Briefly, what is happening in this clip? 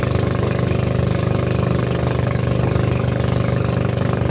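Outrigger boat's engine running steadily at cruising speed, with water rushing and splashing along the hull.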